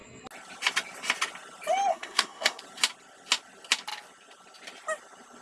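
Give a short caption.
Kitchen knife slicing chayote on a cutting board.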